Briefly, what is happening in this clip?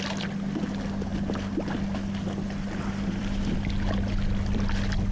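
Water lapping and splashing against a kayak's hull.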